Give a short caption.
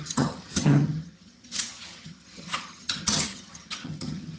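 Metal clinks and jangles of halter and lead-rope hardware as a horse is handled, over a run of scattered knocks.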